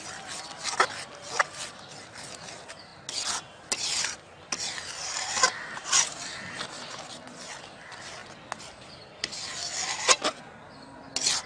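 Metal spatula scraping and stirring thick pudding in a metal pan: irregular rasping strokes against the pan, with a few sharp clicks.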